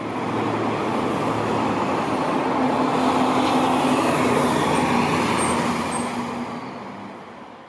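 City street traffic noise with a steady low engine hum from a vehicle nearby; it fades in at the start and fades away over the last couple of seconds.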